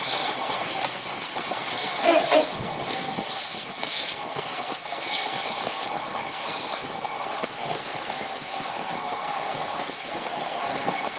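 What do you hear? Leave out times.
Wood lathe running steadily while a gouge cuts the spinning wooden cup blank, a continuous motor hum with the noisy scrape of the tool on the wood.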